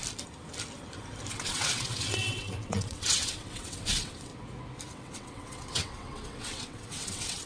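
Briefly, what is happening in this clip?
Soft rustling of a saree's fabric being unfolded and handled, in a few separate swishes, with a few light clicks.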